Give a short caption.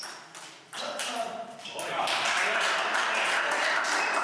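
Two table tennis rallies.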